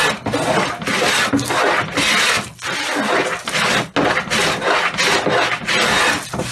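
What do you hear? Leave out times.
Metal hand plane shaving wood.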